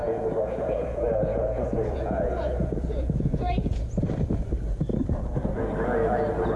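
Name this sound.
horse hooves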